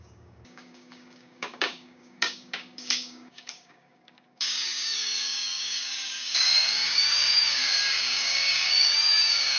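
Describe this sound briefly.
Circular track saw running along a guide rail, ripping a Korean mahogany (chamjuk) slab.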